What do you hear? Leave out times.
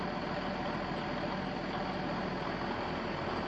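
Cummins NTA-855-A six-cylinder diesel of a 1994 Ford 9480 Versatile 4WD tractor running steadily, with no revving or change in speed.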